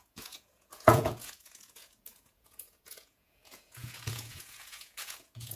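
Small plastic zip-lock bags of diamond-painting drills crinkling and rustling as they are handled. Light scattered clicks run throughout, a brief thump comes about a second in, and the rustling grows busier near the end.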